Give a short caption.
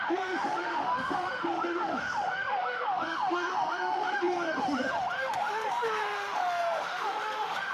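Several police vehicle sirens sounding together.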